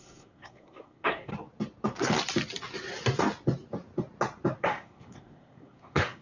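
Light, quick taps and crinkling rustles of handling. There is a dense run of them, then evenly spaced taps about four a second, then a short cluster near the end.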